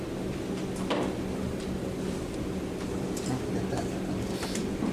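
Steady low hum of a conference room, with faint murmuring voices and a single sharp click about a second in.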